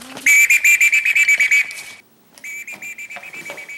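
A whistle blown in two long trilling blasts, the first loud and the second softer.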